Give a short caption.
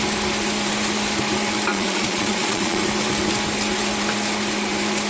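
Bacon strips sizzling in a stainless steel frying pan: a steady hiss with a few sharp pops of spattering fat.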